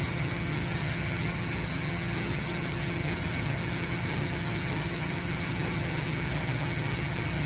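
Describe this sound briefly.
Steady mechanical hum of a running motor, unchanging throughout.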